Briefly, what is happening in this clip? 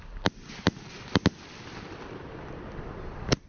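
Fireworks going off: about eleven sharp bangs at irregular intervals, bunched in small clusters.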